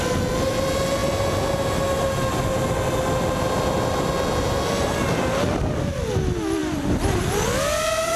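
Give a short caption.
FPV quadcopter's electric motors and propellers whining, the pitch rising and falling with the throttle.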